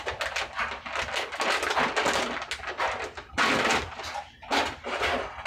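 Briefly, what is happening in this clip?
A plastic food packet being handled and opened, crinkling in quick dense crackles.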